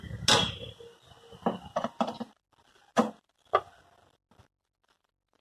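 Sharp clicks and knocks from a screwdriver and hands working the screws on the sheet-metal bottom cover of a DVR. There is one loud knock about half a second in, a quick run of three clicks around two seconds, and two more a little later, then it goes quiet.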